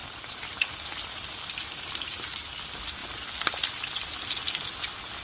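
Breaded fish fingers deep-frying in hot oil in a cast-iron skillet as more pieces are laid in: a steady sizzle with many small crackles and pops.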